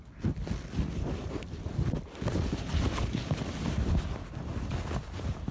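Footsteps and rustling in dry fallen leaves and grass: soft, irregular thumps with one sharper knock about two seconds in.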